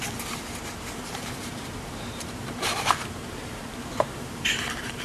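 Small old cardboard Creek Chub lure box being handled and opened: a few short papery scrapes and a light tap, over a faint steady hum.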